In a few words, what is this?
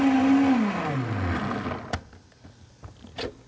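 blender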